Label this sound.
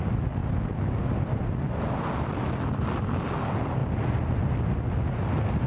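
wind noise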